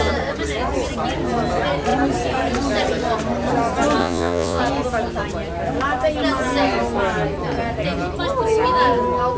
Largo da Estação, Pinhão, Portugal - Estação, Pinhão, Portugal
Estação, Pinhão, Portugal Mapa Sonoro do Rio Douro Railway Station, Pinhao, Portugal Douro River Sound Map